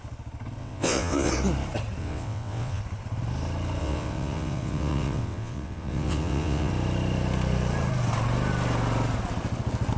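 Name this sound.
ATV engine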